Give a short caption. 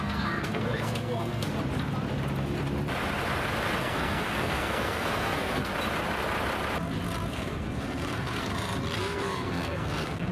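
Banger racing cars' engines revving and labouring on a loose shale track, with rising and falling engine notes and tyres skidding.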